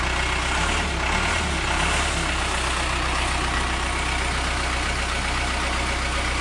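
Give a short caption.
Case 580 Super L backhoe's diesel engine running steadily at idle while its freshly refilled transmission is worked in gear to warm up.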